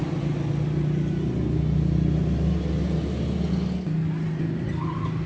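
Steady low drone of running machinery, an engine-like hum.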